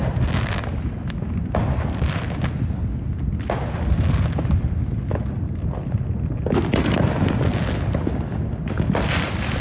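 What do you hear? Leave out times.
Fireworks going off all around: a continuous low rumble of many distant bangs, with sharper, nearer pops and cracks scattered throughout.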